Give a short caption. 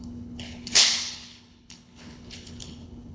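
Tape pulled off a roll in several quick rasping rips, used to cover pinholes in a screen-printing screen's emulsion, with smaller handling clicks between them. A steady low hum runs underneath.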